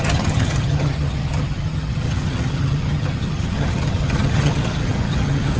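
Steady low rumble of a tracked over-snow vehicle's engine and drivetrain, heard from inside its cab while it drives along a snow-covered track.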